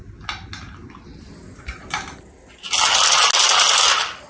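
Dog eating dry kibble from a plastic slow-feeder bowl: scattered clicks of kibble against the bowl, then a loud, dense rattle about three seconds in that lasts just over a second.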